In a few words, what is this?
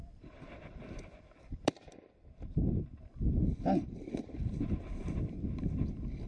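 footsteps in brush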